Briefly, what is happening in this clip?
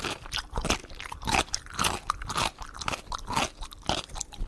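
A cat nosing and mouthing at a white knit sneaker, with its face pressed into the shoe.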